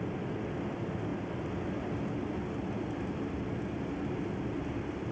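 Steady in-flight noise on the flight deck of a Boeing 727 jet freighter: an even, unbroken rush of air and engine noise with no change in level.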